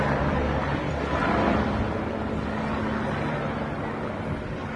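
Steady low engine drone with a few held low tones, over a wash of city background noise.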